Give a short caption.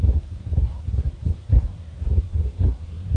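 Fingertips tapping on a rug close to the microphone.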